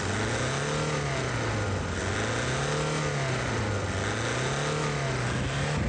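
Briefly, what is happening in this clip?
Toyota Hilux D-4D turbodiesel engine revved by hand at the throttle linkage.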